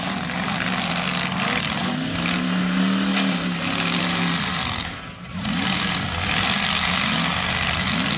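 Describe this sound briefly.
Full-size demolition derby cars' engines revving hard, over and over, the pitch climbing and falling as the throttle is floored and let off, with several cars running at once.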